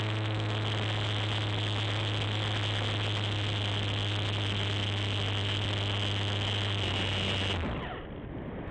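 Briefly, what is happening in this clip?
Multiplex Easy Glider's electric motor and nose propeller running with a steady drone, heard through the model's onboard camera microphone.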